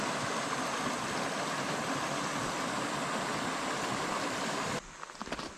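Steady rushing of a rocky mountain stream flowing over stones, which cuts off abruptly about five seconds in. After that, a few faint steps crunch on gravel.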